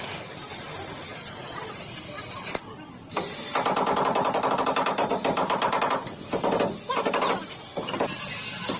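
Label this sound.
power tool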